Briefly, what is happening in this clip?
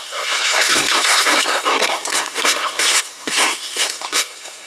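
A dog panting up close.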